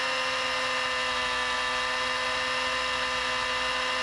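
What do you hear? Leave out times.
A 600-size nitro RC helicopter in flight: its two-stroke glow engine runs at a steady high speed, with the whine of the spinning rotors and drivetrain.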